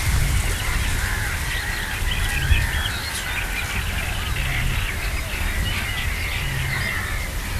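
Several wild birds singing and calling in the background, over a steady low rumble.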